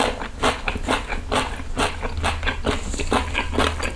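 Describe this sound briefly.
Close-miked eating: crunchy chewing of smashed cucumber pickle and smoked chicken.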